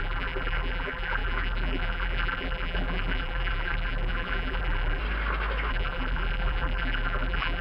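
Steady hiss and low hum from a security camera's microphone, with one sharp click about seven and a half seconds in.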